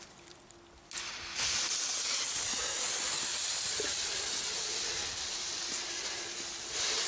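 Ground spinner firework (Xplode Crazy Eyeball, category F1) catching about a second in, then burning with a loud, steady hiss as it sprays sparks.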